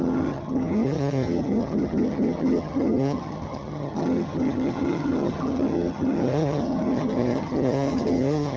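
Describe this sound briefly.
Dirt bike engine heard from on board, revving up and down over and over as the rider works the throttle along the trail.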